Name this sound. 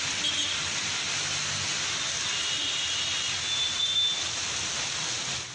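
rain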